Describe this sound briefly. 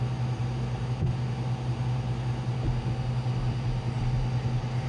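A steady low hum.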